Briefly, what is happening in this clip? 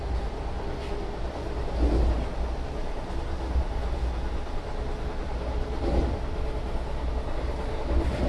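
Vande Bharat Express electric trainset running, heard from inside the driver's cab.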